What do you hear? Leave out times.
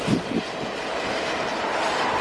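CSX double-stack intermodal freight train's container-laden well cars rolling past close by: a steady loud rumble and rattle, with wheels clicking over rail joints.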